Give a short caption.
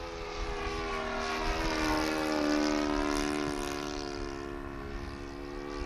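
OS 52 four-stroke glow engine on a radio-controlled model airplane, buzzing steadily in flight.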